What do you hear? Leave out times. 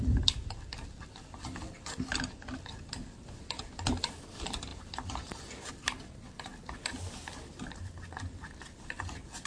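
A wooden spoon stirring and scraping a thick tomato-ketchup vegetable and bacon filling in a small hammered metal saucepan, with irregular light taps of the spoon against the pan. The filling is being stir-fried down until it turns to a dry paste.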